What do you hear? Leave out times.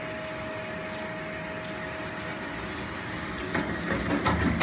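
Scrap shredder running on waste air-conditioner radiators. It starts as a steady machine hum with a thin held tone.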